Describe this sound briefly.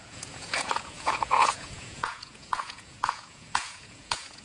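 A stone pestle tapping on a roasted coconut snail's shell to crack it open.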